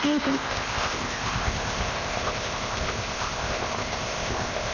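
Paddlewheel aerators churning a fish pond: a steady splashing rush of water.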